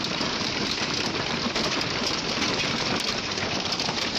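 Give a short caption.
Heavy hail and rain falling on the ground and the house: a loud, steady, dense clatter of countless small impacts.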